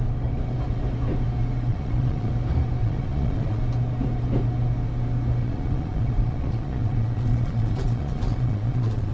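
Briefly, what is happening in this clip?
Steady low hum from an electric express train's onboard equipment as it stands at a platform.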